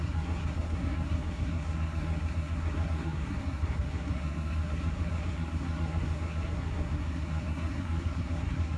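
A vehicle engine idling steadily, a low even hum. Right at the start comes one short rising whistle-like note.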